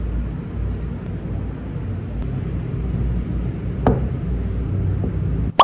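Steady low rumble of background noise, with a knock about three and a half seconds in and a louder, sharp knock near the end, after which the rumble cuts off suddenly.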